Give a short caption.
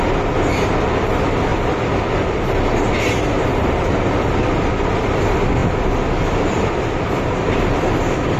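Steady running noise heard inside an MTR M-Train metro carriage moving through a tunnel: a continuous loud rumble of wheels on rail, with a few faint brief high ticks or squeals.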